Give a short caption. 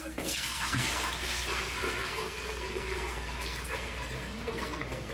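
Milk being poured in a steady splashing stream into aluminium pots.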